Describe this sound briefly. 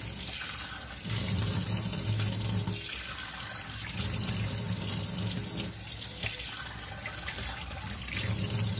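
Tap water running into a stainless steel sink, with recurring splashes as water is cupped in the hands and rubbed over the face.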